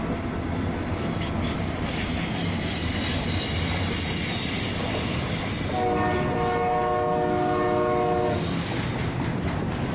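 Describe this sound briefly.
Union Pacific freight train of gondola cars rolling past with a steady rumble.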